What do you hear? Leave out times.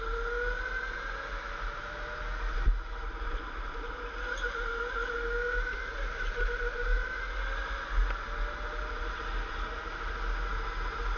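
Electric go-kart motor whining, its pitch rising again and again as the kart accelerates and dropping back between, over a steady low rumble of vibration and wind on an onboard microphone.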